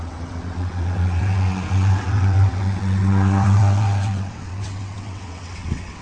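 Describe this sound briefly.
A car driving past close by.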